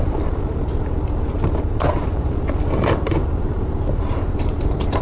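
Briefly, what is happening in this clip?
Hands kneading soft pizza dough inside a clear plastic tub: irregular light knocks and taps as the tub and fingers bump against the plastic.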